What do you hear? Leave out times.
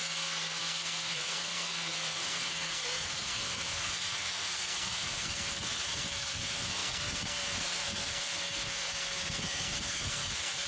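Electric angle grinder with a wire wheel running steadily against the steel head of a rusty ball pein hammer, stripping the rust: a constant motor whine over a loud hiss of wire on metal. The whine dips slightly each time the wheel is pressed onto the work.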